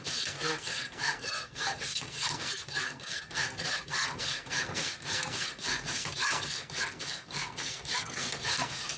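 Hand saw cutting through the wooden buttstock of a Mossberg 500 shotgun to shorten its length of pull, in steady, even back-and-forth strokes, several a second.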